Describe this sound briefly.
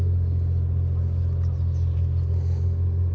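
A steady, loud low engine hum, like a motor idling.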